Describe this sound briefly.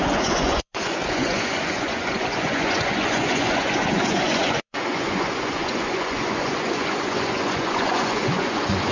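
Shallow river current rushing steadily over rocks and around a wader's legs.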